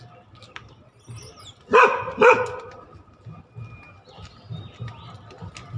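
A dog barking twice, about half a second apart, around two seconds in.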